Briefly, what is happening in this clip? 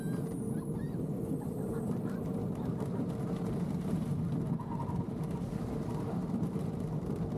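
Roller coaster with wooden cars running at speed along its steel track, making a loud, steady rumble.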